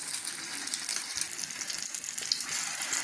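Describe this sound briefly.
Egg-coated chicken and chana dal shami kebabs sizzling in a little hot oil on a flat tawa griddle.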